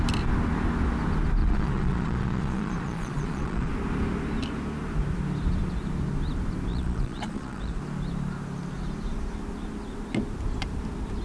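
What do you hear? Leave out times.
Outdoor ambience with a low rumble that slowly fades, faint bird chirps, and a few sharp knocks from gear being handled on an SUV's roof.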